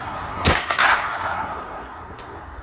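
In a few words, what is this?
rifle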